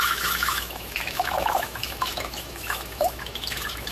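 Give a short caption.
Hand dishwashing in a sink of soapy water.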